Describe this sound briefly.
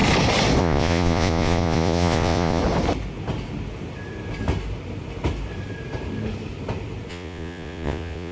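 Passenger express train running, heard from on board.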